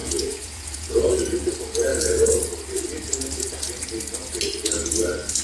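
Rain falling, with drops pattering and dripping irregularly over a low steady rumble.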